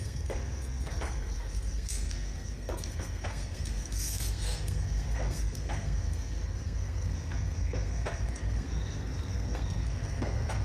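Crickets chirping steadily and faintly over a low rumble, with scattered faint clicks and crackles.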